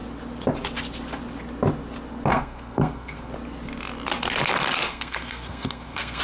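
A new deck of Sacred Self-Care Oracle cards being overhand-shuffled by hand: four separate sharp taps of the cards in the first half, then a quick flurry of cards rattling against each other a little after halfway.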